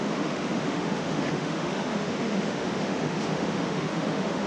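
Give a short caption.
Shallow creek water running and rippling steadily over stones, with a few faint ticks.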